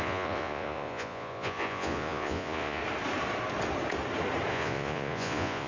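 Foosball table in play: sharp irregular knocks and clacks of the ball being struck by the plastic men and hitting the table, with the rods shunting, over a steady hall background. The knocks come in a quick cluster around two seconds in, again about four seconds in, and once at the end.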